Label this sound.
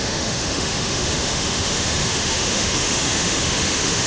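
river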